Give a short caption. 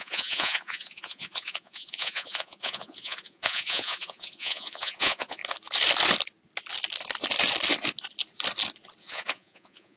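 Foil wrapper of a Panini Playbook football card pack crinkling and tearing as it is opened by hand.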